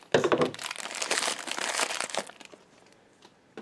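A black foil blind bag crinkling and rustling as it is cut open with scissors and handled, a dense crackle with small snaps lasting about two seconds before it dies away.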